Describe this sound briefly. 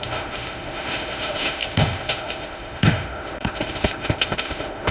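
A knife being struck into a tree trunk.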